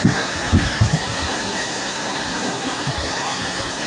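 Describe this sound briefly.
Flash-flood water rushing steadily in a continuous roar. Gusts of wind buffet the microphone in low bursts.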